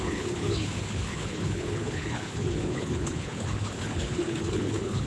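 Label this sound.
duck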